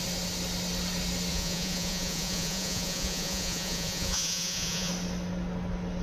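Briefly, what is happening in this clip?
LIRR M7 railcar toilet flushing.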